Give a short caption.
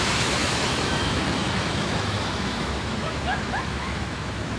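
Steady rumble of city street traffic.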